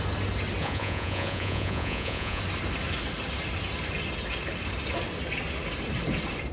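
Water running steadily out of an opened drain valve on a race car's ice-tank cooling system into a bucket, as the tank is drained before coolant goes in.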